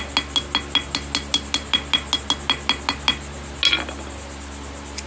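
Ball peen hammer tapping lightly and quickly on the steel pivot of a pair of scissors laid on an anvil, about five taps a second, each with a short metallic ring: peening the pivot over to tighten scissors that have too much play. The tapping stops a little after three seconds, and one sharper knock follows about four seconds in.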